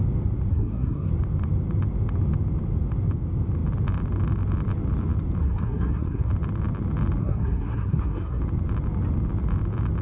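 Boeing 737-900ER cabin noise on approach, heard from a window seat over the wing: a steady low rumble of the CFM56 engines and rushing air, with faint irregular clicks and rattles above it.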